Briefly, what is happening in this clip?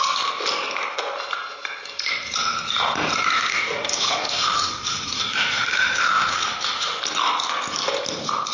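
Close-miked biting and chewing of a block of ice cream, with many quick crackles, clicks and wet mouth sounds.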